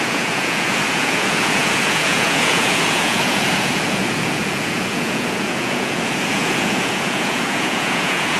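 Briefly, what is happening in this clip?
Ocean surf breaking and washing up a sandy beach.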